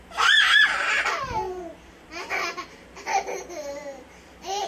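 Young child laughing and squealing during play, a long high squeal about half a second in that falls in pitch, followed by several shorter bursts of laughter.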